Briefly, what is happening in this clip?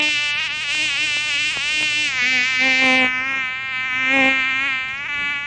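Mosquito wingbeat whine.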